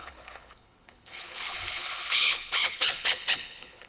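Cordless drill whining as it drives screws into a door deadbolt. It runs steadily from about a second in, then in about five short trigger bursts.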